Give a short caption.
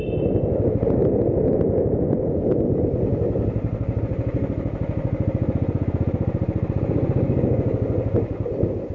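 Motorcycle engine running steadily under way.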